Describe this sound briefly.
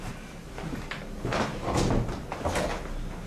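An interior door being opened.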